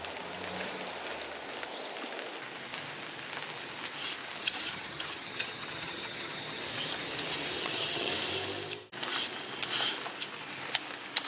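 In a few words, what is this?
vegetable peeler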